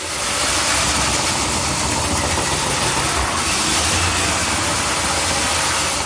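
Cordless power tool cutting a hole through a galvanized steel sheet, running steadily and then stopping near the end.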